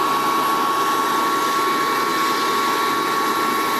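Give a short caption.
Single JetCat model jet turbine powering a Vario CH-53 Super Stallion radio-controlled helicopter with a 2-metre rotor, running steadily while the model hovers: a constant high whine over an even rushing hiss.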